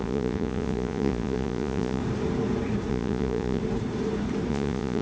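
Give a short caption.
Steady rolling and running noise inside a moving X10 electric commuter train carriage.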